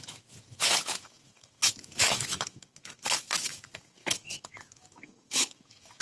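Dry bamboo leaves and twigs crunching and crackling in irregular short bursts as they are shifted and stepped on. The loudest burst comes about two seconds in.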